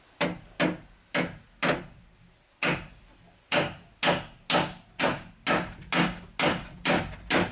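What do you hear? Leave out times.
Hammer driving nails through a hinge into a wooden plank door.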